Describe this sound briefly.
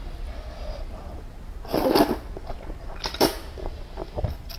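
Slurping wide rice noodles and sipping broth from a bowl.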